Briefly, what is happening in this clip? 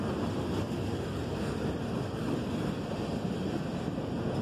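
Freight cars of a CSX mixed freight train rolling past: a steady low rumble of steel wheels on the rails that holds at the same level throughout.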